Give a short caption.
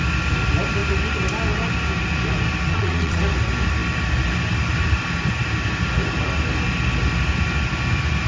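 A steady low hum with several thin, steady high whining tones above it, and faint voices in the background.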